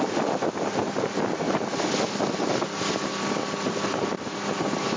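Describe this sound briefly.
Motorboat engine running steadily under load while towing a water skier, with heavy wind buffeting on the microphone and the rush of the wake.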